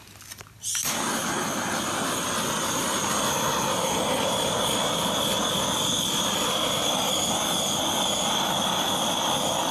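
Handheld torch lit with a sharp click about a second in, then its flame hissing steadily, with a faint high whistle in the hiss.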